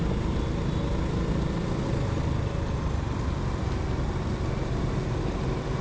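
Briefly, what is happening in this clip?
Steady noise of a motor vehicle being ridden along city streets, its engine running without a break.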